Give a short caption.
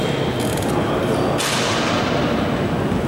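A basketball referee's whistle blast.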